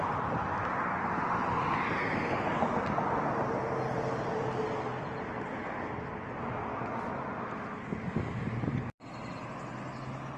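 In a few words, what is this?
road traffic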